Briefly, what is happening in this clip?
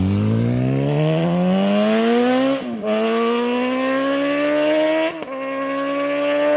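Sport motorcycle engine accelerating hard.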